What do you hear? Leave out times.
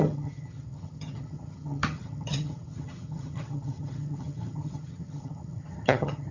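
Kitchen utensils knocking and clattering: a few separate knocks.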